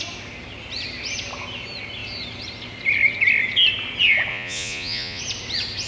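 Birds chirping, a series of short arched chirps, louder about two and a half to four seconds in and repeating quickly near the end.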